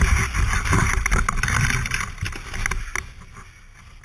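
KTM Freeride 350's single-cylinder four-stroke dirt-bike engine running as the bike crashes, with a string of knocks and thuds as it goes down. The noise dies away about three seconds in.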